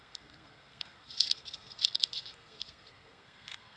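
Outdoor ambience on a football training pitch with faint distant voices, broken by two short flurries of sharp clicks, about a second and a half and two seconds in.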